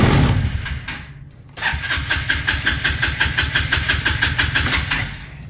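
Trailmaster Challenger 300 go-kart engine being started on the key after a carburetor replacement. A loud first burst comes right at the start. After a short lull comes about three seconds of evenly pulsing, rhythmic engine sound that eases off about five seconds in, leaving a lower running rumble.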